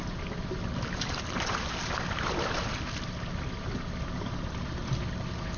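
Boat engine idling steadily out of gear, a low even rumble, with water sounds around the hull, and a sharp knock near the end.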